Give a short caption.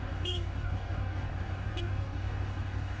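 Ducati Monster 1200S's L-twin engine idling steadily while the bike stands still.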